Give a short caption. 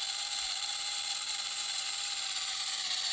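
Small DC electric motors and gearing of a homemade 3D-printed model tractor whirring steadily as its model rotavator spins and tills sand.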